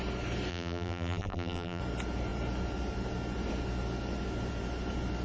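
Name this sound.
background hum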